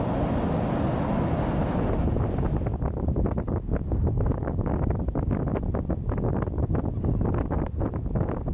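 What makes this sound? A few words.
wind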